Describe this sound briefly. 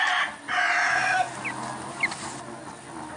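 Chicken calling.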